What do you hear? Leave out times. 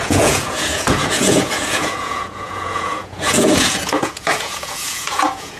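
Cardboard tubes being pulled from a bundle and handled.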